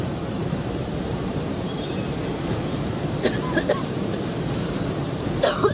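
A person coughing a few short times in two groups, about halfway through and again near the end, over a steady rush of wind noise.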